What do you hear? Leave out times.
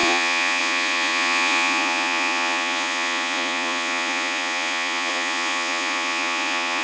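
Electric hand mixer running steadily as its beaters work mashed sweet potato and flour in a plastic bowl, with a steady motor whine.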